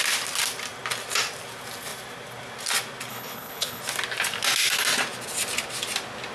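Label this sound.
plastic container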